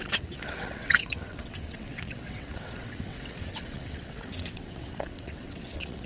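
Water sloshing and gurgling around the spearfisher as he moves through the river, over a steady low rumble, with a few faint clicks and taps scattered through it.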